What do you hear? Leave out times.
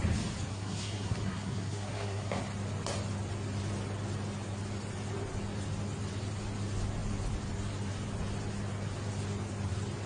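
Steady low hum, as from an electrical appliance.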